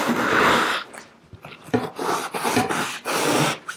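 A long, sharpened kitchen knife sawing through a slab of upholstery foam: a rough, rasping noise in one long stroke, then three or four shorter strokes.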